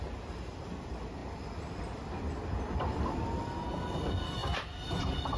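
Articulated low-floor tram rolling slowly round a tight street-track curve with a steady rumble. About three-quarters of the way through its wheels hit the rail joints with one sharp clack, then a few lighter clacks, and high wheel squeal from the curve carries on to the end.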